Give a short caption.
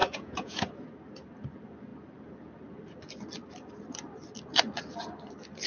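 Baseball cards and foil-wrapped card packs being handled on a desk: a run of short crackling, rustling clicks in two clusters.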